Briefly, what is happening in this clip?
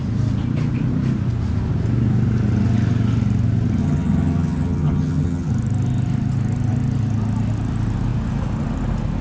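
A vehicle engine running steadily, a loud low hum, with street traffic around it.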